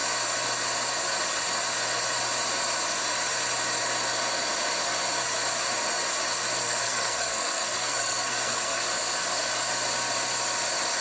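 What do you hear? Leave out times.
Lisle drill grinder's motor and wheel running steadily while grinding the lip of a half-inch twist drill, in sped-up footage: a steady, even whine over a hiss.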